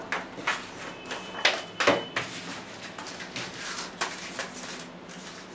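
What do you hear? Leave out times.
Paper leaflets and booklets being handled: irregular rustling and light taps as sheets are shuffled, pages flipped and cards set down on a tabletop.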